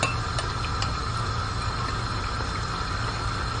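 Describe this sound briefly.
Ripe plantain chunks frying in hot vegetable oil in a saucepan.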